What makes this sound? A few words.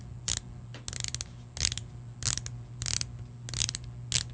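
watch bezel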